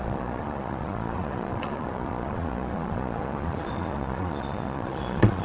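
Hot water poured from a kettle into a glass teapot through its infuser lid, a low steady trickle. Near the end the pour stops and there are a few quick knocks.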